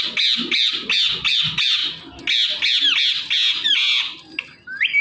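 Indian ringneck parrot squawking loudly in rapid harsh calls, about three to four a second, in two bursts with a short break between them. Near the end it gives a short rising call followed by a few quick chirps.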